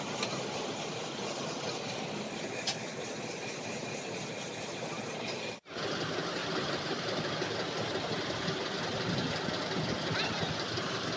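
Combine harvester's diesel engine and machinery running steadily, with a brief break in the sound about five and a half seconds in.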